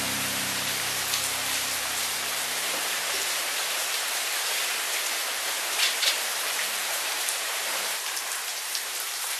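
Steady rain falling on a paved yard, an even hiss, with a couple of light knocks about six seconds in.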